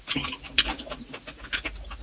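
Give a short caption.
Soft chewing with many small mouth clicks, from a mouthful of steamed egg momo.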